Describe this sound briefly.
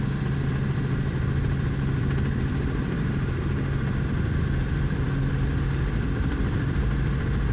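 Small helicopter's engine and rotor running steadily, heard from inside the open-door cabin, with a steady low hum.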